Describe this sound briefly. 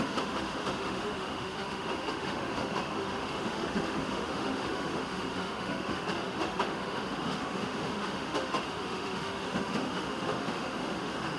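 Rail motorcar (speeder) running along the track: a steady engine note under a dense rushing noise, with the wheels clicking over the rail joints.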